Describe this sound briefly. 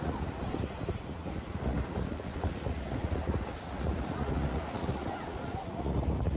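Ocean surf breaking and washing up the sand in a continuous rush, with wind buffeting the microphone.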